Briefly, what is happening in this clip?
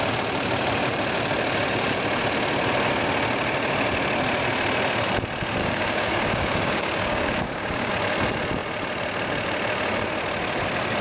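Diesel engine of a 2009 Sterling Acterra medium-duty truck idling steadily.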